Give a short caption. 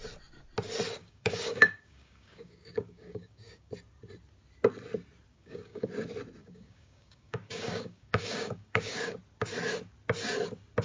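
Hand tools rasping on wood: strokes of a file on a piece clamped in a vise.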